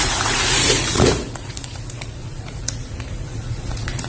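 Plastic fish bag crinkling loudly as it is gripped and pulled out of a cardboard box for about the first second, ending in a sharp click. Faint scattered rustles of plastic follow.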